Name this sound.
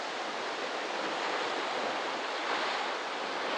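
ocean waves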